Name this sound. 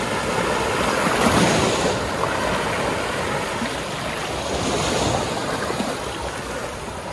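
ocean waves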